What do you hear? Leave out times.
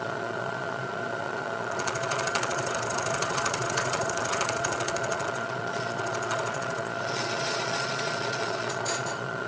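Milling machine taking a side cut with a half-inch end mill on the head of an O1 tool-steel bolt.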